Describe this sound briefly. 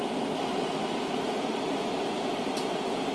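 Steady fan-like hiss of background noise.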